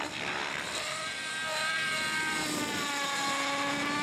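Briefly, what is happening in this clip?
Electric Thunder Tiger Raptor E700 RC helicopter with Zeal Energy main blades in flight, its rotor blades whooshing over the whine of the electric motor and drivetrain.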